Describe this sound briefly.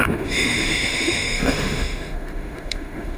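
Scuba diver breathing through a regulator underwater.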